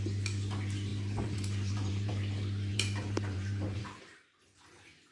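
Electrolux washing machine's drain pump running with a steady hum, water splashing and clicking through it, then cutting off about four seconds in: the machine is pumping out its water before the rinse.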